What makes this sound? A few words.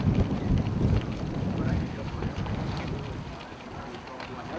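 wind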